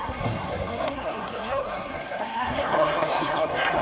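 Several children's voices calling out and chattering at once, overlapping in a small group of spectators, getting louder toward the end.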